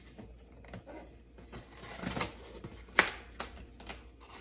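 Utility knife slicing through packing tape on a cardboard box: a run of irregular scratchy clicks and scrapes, the sharpest about two-thirds of the way through.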